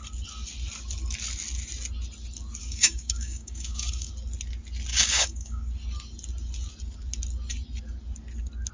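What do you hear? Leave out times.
A table knife scraping across dry toast as peanut butter is spread on it, with dips into a jar: a run of short, irregular rasping scrapes, a few of them louder. A faint steady hum runs underneath.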